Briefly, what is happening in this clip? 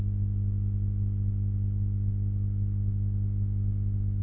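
Steady electrical mains hum: one low, unchanging drone with a stack of higher overtones above it.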